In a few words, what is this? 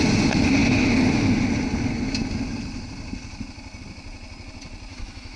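motorcycle engine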